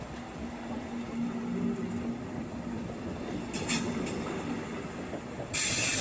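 Double-deck regional train rolling slowly into a platform and braking, its rumble growing louder. A few sharp clicks come about three and a half seconds in, and a loud high hiss-like screech lasts about a second near the end.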